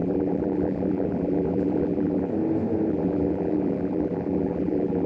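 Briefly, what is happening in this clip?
Cooling fan of an HP 8568B spectrum analyzer running: a steady hum with one held low tone.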